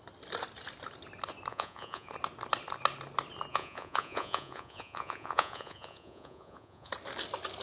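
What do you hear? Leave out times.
Hand trigger sprayer on a bottle, squeezed over and over to squirt phosphoric acid rust treatment onto a bare steel frame.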